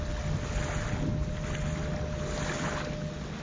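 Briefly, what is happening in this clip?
Sea Eagle 12.6SR inflatable boat running through choppy sea.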